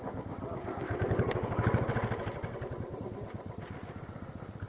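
Motorcycle engine running on the move, with a fast, even train of exhaust pulses that grows louder about two seconds in and then fades away.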